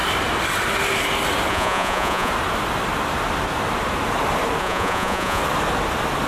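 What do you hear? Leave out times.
City street traffic.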